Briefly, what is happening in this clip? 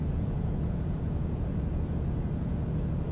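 Scania R450's 13-litre straight-six diesel running under way, heard from inside the cab.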